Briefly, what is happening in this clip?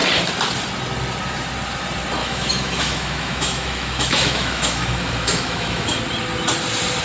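Construction-site ambience.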